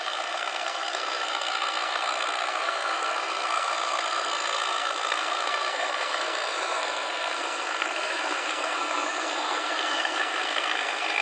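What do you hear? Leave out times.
Farm tractor engine running steadily while the tractor tills a flooded paddy on steel cage wheels, growing gradually louder as it comes closer.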